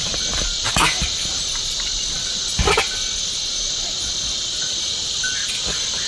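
Insects, crickets by their sound, chirring in a steady high-pitched drone. A single sharp click comes about half a second in, and a short cluster of knocks about two and a half seconds in.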